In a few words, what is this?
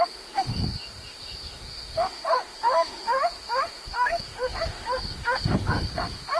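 animal bell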